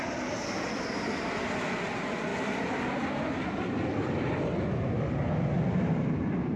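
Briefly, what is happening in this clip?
A Dassault Rafale fighter jet's twin turbofans as it passes low overhead on approach to land.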